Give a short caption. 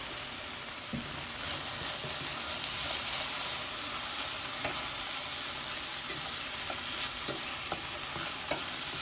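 Sliced zucchini and onion sizzling in a hot stainless steel frying pan, a steady hiss, with scattered sharp clicks and scrapes as they are stirred against the pan.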